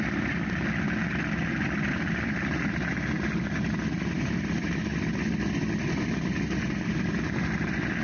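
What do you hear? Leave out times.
Triple supercharged engines of a 43-foot Scarab powerboat idling steadily during a warm-up, their exhaust discharging through the water at the transom.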